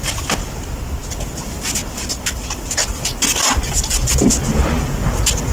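Light knocks and scrapes of a thin wooden door skin being handled and laid onto a glued hollow-core door frame, with two sharper knocks around the middle.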